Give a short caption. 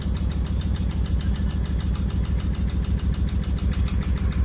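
Hotpoint AQXL105 washing machine spinning with a badly unbalanced load, the cabinet shaking and knocking in a rapid, steady rhythm.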